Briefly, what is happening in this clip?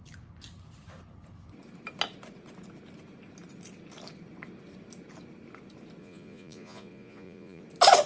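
Close-miked chewing of food.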